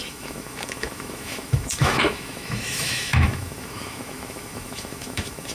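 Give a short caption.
Kitchen clatter from a metal cooking pot and utensils.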